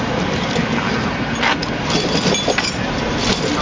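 Steel tire chain links clinking and rattling as the chain is draped over a skid loader tire, with a sharper clank about one and a half seconds in, over steady background noise.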